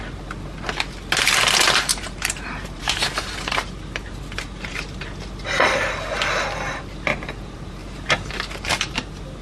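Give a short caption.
Kitchen handling sounds as a peeled hard peach is sliced and plated.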